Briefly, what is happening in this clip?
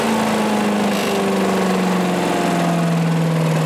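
Small single-cylinder gas engine driving a tow-behind leaf vacuum's impeller.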